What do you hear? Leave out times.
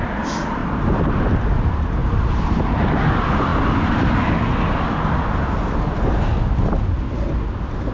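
City street noise heard while cycling.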